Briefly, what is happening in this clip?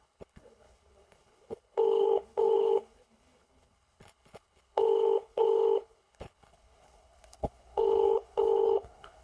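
Telephone ringback tone of an outgoing call.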